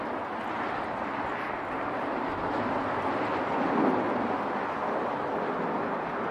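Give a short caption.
Twin-engine jet airliner passing low overhead.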